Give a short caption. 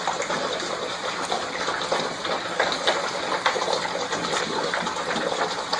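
A litter of Scottish terrier puppies lapping and slurping from a shared dish at the same time. Many small wet smacks and clicks overlap into a steady, busy sound.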